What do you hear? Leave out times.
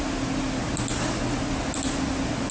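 Computer mouse clicking.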